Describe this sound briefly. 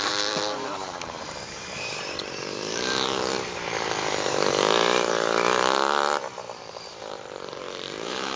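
Nitro RC motorbike's two-stroke OS 20 glow engine, high-pitched and buzzing, revving up and falling off again and again.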